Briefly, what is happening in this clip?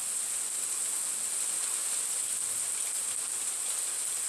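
Steady rain falling during a thunderstorm.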